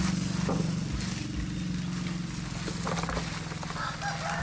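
A mass of captured truncate-snouted burrowing frogs (Glyphoglossus molossus) calling together in a low, steady, buzzing croak. Over it come a few soft knocks and rustles as the sack of frogs is tipped into a plastic basin.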